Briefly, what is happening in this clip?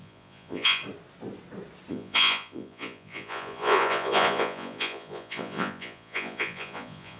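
Metal clinks, taps and scrapes of aluminium hose fittings, a union and tools being handled while braided oil-cooler hoses are fitted to a motorcycle engine.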